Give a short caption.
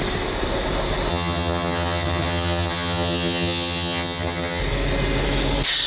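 Heavy diesel truck engine idling steadily.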